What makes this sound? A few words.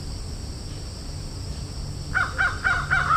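animal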